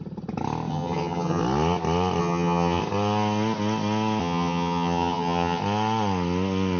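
Two-stroke chainsaw revving up to full throttle about one and a half seconds in and cutting into a mahogany trunk near its base. The engine note dips and recovers several times as the chain bites into the wood.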